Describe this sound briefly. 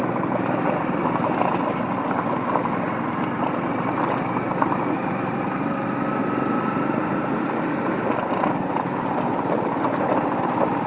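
Yamaha MT-15's single-cylinder engine running steadily at low speed in low gear over a rough dirt track, its pitch wavering a little with the throttle.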